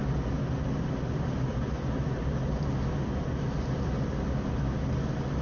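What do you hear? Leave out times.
Steady whooshing hum of a restaurant's ventilation or air conditioning, with a few faint clicks from chopsticks and a rice bowl.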